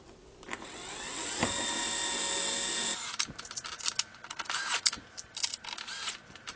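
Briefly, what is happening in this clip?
Cordless power screwdriver driving screws into a dishwasher door panel.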